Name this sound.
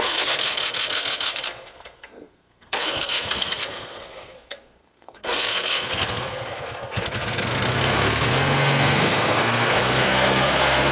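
car engine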